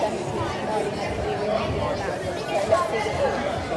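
Many voices talking at once in a large sports hall: a crowd of spectators chattering, with some echo from the room.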